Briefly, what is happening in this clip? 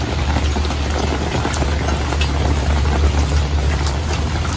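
Steady rain falling on a swimming pool's water and the surrounding concrete deck.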